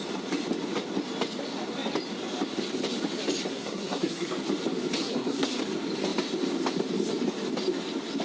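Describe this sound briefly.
Passenger train coaches running along the track, heard from the coach doorway: a steady rumble of steel wheels on rail, broken by frequent clicks and clacks as the wheels pass over rail joints.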